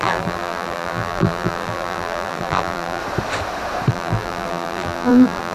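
Irregular footsteps on a forest trail, a few scuffs and knocks with one sharp knock about one and a half seconds in, over the steady rush of a waterfall.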